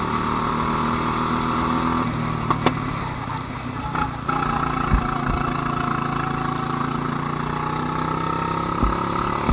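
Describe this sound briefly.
Go-kart engine running on track, its pitch repeatedly rising and falling as the revs change, with a few sharp knocks and rattles scattered through.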